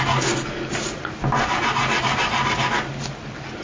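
Soft pastel rubbed across textured paper in short, faint scratchy strokes as red pigment is laid down, busiest in the first second or so and then quieter.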